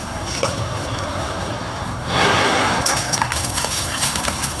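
Footsteps and rustling through fallen oak branches and leaves, with a few light snaps and clicks. A denser stretch of rustling comes about two seconds in.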